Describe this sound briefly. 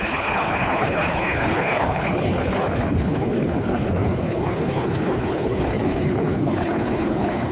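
Twin jet engines of a Boeing 767 at takeoff thrust in the climb-out: a steady roar with a high whine that slowly falls in pitch as the airliner climbs away.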